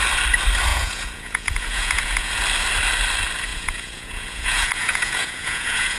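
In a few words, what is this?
skis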